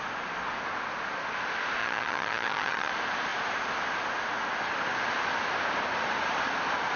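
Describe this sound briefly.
Road traffic passing on a multi-lane city street.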